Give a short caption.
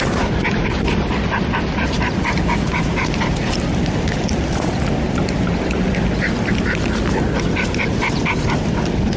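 A toy poodle playing with a ball on grass close to the microphone: irregular short clicks and rustles of its movement and breathing over a steady low rumble.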